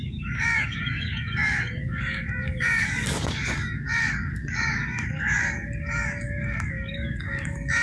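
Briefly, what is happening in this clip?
A flock of birds calling continuously: a dense chatter of short, overlapping calls with no pause, over a steady low background noise.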